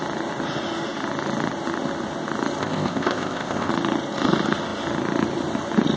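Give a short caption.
Tabby cat purring steadily while being stroked on the head, close to the microphone.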